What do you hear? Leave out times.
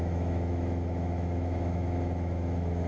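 Single-engine light aircraft's piston engine and propeller droning steadily, heard from inside the cockpit.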